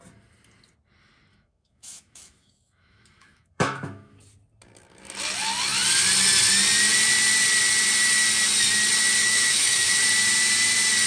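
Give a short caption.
Electric drill boring into the hardened steel bearing press ring on a car's rear axle shaft.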